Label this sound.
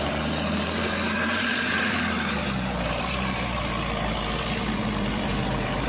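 diesel engine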